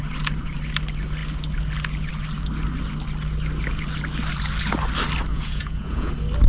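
Handling noise on a plastic sit-on-top kayak: faint scattered ticks, then a short burst of knocks and bumps on the hull about six and a half seconds in.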